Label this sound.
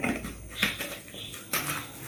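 glassware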